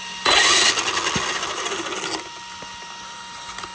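Traxxas Sledge RC truck's electric motor and drivetrain spinning up on throttle for about two seconds with a fast rattle, loudest at the start and then tapering off. The wheels turn with no load on them, but only the front ones are driven: the owner puts this down to something in the rear diff.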